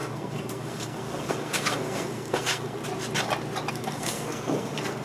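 Homemade CNC router's servo-driven linear slides moving a spring-loaded pen over paper while plotting: a steady servo hum with irregular light clicks and ticks scattered throughout.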